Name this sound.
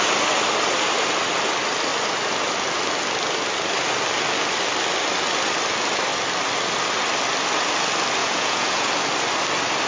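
surf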